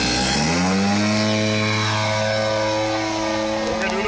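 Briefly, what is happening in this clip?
Single-cylinder gasoline two-stroke engine (a DLE-55) of a large RC model plane running at high throttle through the takeoff run and climb-out.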